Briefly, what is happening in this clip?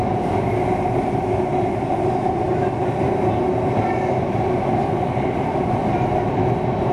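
Singapore MRT Circle Line metro train running through an underground tunnel, heard from inside the carriage: a loud, steady rumble with a constant hum.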